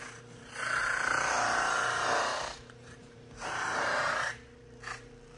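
Kydex holster edge pressed against a cloth buffing wheel spinning on an electric motor: rasping rubs about one to two seconds long, repeated in separate passes over the motor's steady hum. The inside edge of the holster is being eased to a heavier chamfer.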